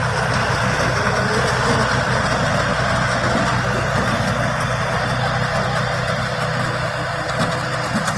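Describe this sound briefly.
4WD farm tractor's diesel engine running steadily while driving a rear-mounted rotary tiller through the soil, slowly growing fainter.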